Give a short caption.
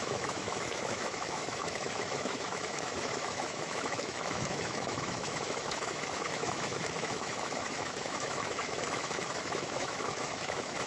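Steady rushing noise of running water, even and unbroken throughout.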